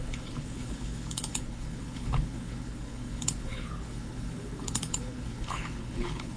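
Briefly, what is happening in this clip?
Computer mouse clicking through folders in a file dialog.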